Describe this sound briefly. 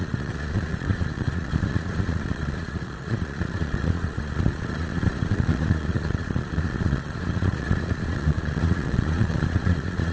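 Motorcycle cruising with its engine running steadily, half buried under a heavy, fluttering rumble of wind on the microphone from a strong crosswind.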